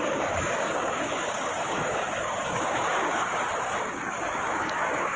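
Sea surf: waves breaking and washing over low rocks along a sandy shore, a steady hiss of rushing water.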